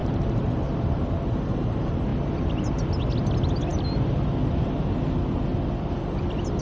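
Steady road and engine noise heard from inside a moving car: a dense low rumble of tyres and engine. A few brief high chirps come about two and a half seconds in and again near the end.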